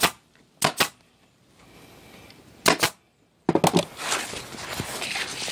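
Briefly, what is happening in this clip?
Upholstery staple gun driving 8 mm staples through heavy vinyl into a motorcycle seat base.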